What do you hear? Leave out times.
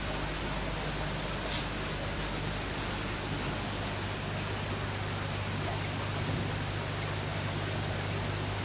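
Steady hiss of aquarium water and filter pump.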